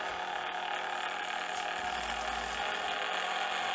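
XenoPixel V3 lightsaber's built-in speaker playing the ignited saber's idle hum, a steady electric drone made of many held tones.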